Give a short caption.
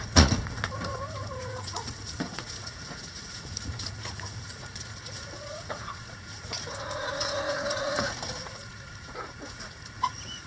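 Backyard chickens clucking.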